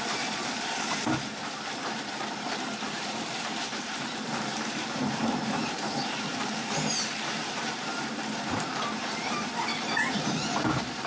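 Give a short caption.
Pork and bean sprouts sizzling in sauce in a nonstick frying pan while a spatula stirs them.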